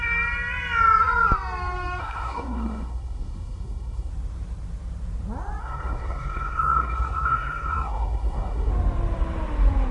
cat on heat
cats on heat at night